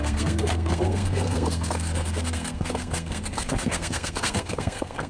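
Plastic broom sweeping flagstone paving: the bristles scratch over the stone in quick repeated strokes.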